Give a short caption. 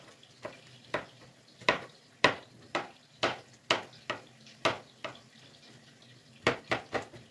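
Kitchen knife chopping garlic cloves on a plastic cutting board.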